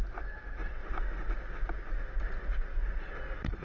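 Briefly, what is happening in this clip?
Wind buffeting a helmet-mounted camera's microphone while riding fast across concrete, a steady rushing rumble.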